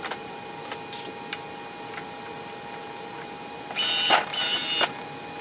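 Cordless drill/driver whirring in three short runs in the second half, driving screws into well-nut inserts on a plastic kayak hull; light ticks and handling sounds before.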